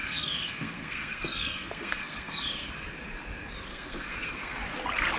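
A bird repeating a short, falling call note about once a second, stopping about three and a half seconds in, over faint outdoor quiet. Near the end come a few light knocks and rustles.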